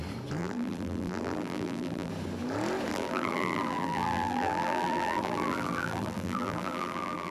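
Car engine revving hard up through the gears, its pitch climbing and dropping back at each shift, with a tire squeal coming in over the second half.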